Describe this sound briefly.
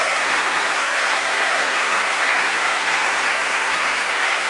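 Concert hall audience applauding steadily and without letup, a sustained ovation calling the performers back on stage for a curtain call.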